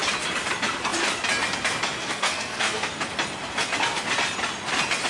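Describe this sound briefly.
Freight train boxcars rolling past, their steel wheels clicking and rattling on the rails in a steady, dense clatter.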